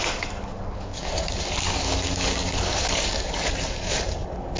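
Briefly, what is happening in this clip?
Dry, papery banana leaves and a chopped banana stalk rustling and crackling as they are handled and dropped to the ground, with a few short, sharp crunches.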